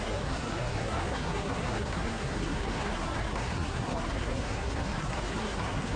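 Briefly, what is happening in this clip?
Steady rushing noise, even from low to high pitches and unchanging throughout, like a flowing stream: the masking background track of a subliminal affirmation recording.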